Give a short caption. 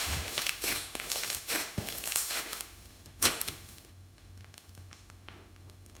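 Hands squishing and stretching a large mass of clear slime with beads mixed in: sticky crackles, pops and squelches in irregular bursts.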